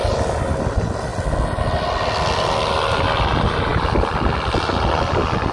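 Paramotor engine and propeller droning and fading as the powered paraglider flies off, with wind buffeting the microphone in low, uneven rumbles.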